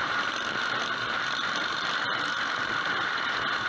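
Steady running noise of a motorcycle on the move: engine, road and wind noise.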